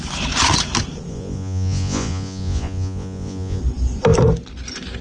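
Hands handling a cardboard tool-set box and a plastic-wrapped pouch of punches: brief rustles and scrapes about half a second and a second in, and a louder rustle about four seconds in.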